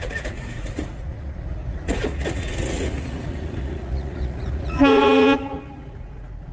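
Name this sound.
diesel train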